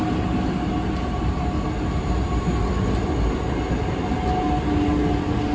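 South Shore Line electric multiple-unit commuter train rolling past along the platform as it pulls out: steady wheel and rail noise with a faint, even electrical hum.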